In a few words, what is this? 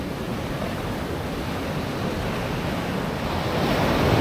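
ocean waves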